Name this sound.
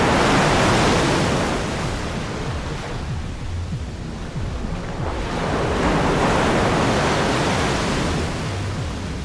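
ocean waves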